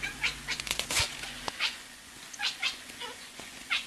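A domestic cat giving a string of short, quiet chirps and meows, about ten separate calls, some falling in pitch.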